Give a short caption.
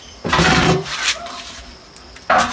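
Metal rack and baking tray clattering and scraping, in irregular knocks and scrapes, as a foil-wrapped roast is slid into a brick wood-fired oven.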